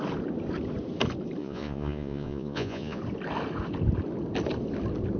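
Steady wind and water noise with a few sharp clicks and knocks spaced a second or two apart.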